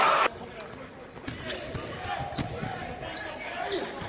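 A basketball bounces a few times on a hardwood court under faint game noise. A louder stretch of game sound cuts off sharply about half a second in.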